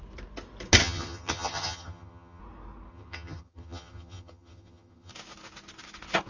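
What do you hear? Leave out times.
Kitchen handling sounds at a white pop-up toaster.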